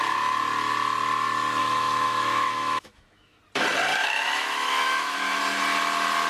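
Electric jigsaw running and cutting through a wooden board, a steady motor whine with the blade chattering in the wood. It stops abruptly about three seconds in, then starts again about half a second later, spinning up and cutting steadily.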